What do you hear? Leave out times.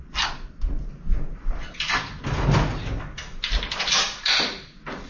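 Clicks, knocks and short scraping rattles from a collapsible K&J dog crate as the wheel pins are pulled and the wheels are worked loose.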